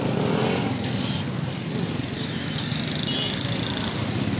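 A motorcycle engine running close by, steady, amid the general traffic noise of a busy street.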